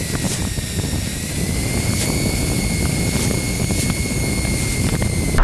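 Electric e-bike motor running at full throttle at about 31 mph: a steady high whine that rises slightly in pitch, over low wind and road rumble.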